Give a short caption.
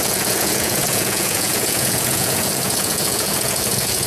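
Live-steam Gauge 1 BR 86 tank locomotives running double-headed with a freight train: steam hissing over the running noise of the locomotives and the wagons' wheels on the track. The hiss swells and fades at times.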